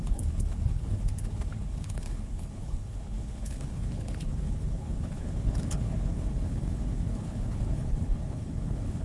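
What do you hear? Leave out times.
Car cabin noise while driving: a steady low rumble of engine and road, with a few faint clicks.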